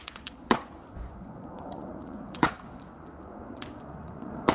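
Heavy blows hammering the back of a splitting axe lodged in a log, driving the axe into the wood to split it: three sharp strikes about two seconds apart.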